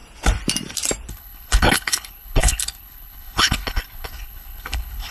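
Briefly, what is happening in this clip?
A long knife chopping dry sticks into firewood.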